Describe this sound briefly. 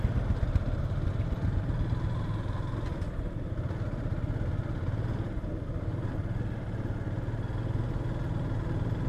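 Motorcycle engine running at riding speed, heard from the rider's seat, with wind and road noise.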